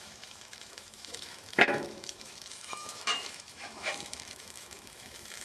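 Egg-dipped sandwich frying in clarified butter on a steel flat-top griddle, a steady sizzle. A sharp metal clack about one and a half seconds in, the loudest sound, and a few lighter knocks and scrapes after it as the grill press and spatula are handled on the griddle surface.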